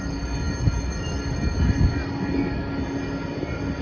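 Coaster passenger train passing through a grade crossing: a steady rumble and clatter of wheels on the rails, with the Siemens Charger SC-44 diesel locomotive going by near the end. The crossing's warning bells ring steadily over it.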